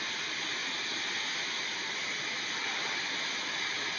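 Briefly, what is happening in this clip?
Twin plasma torches on a gantry CNC cutting machine cutting steel plate together: the arcs make a loud, steady hiss.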